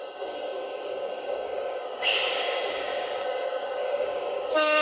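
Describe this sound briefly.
Train horn sounds recorded on a flexi-disc (sonosheet) and played back on a portable record player.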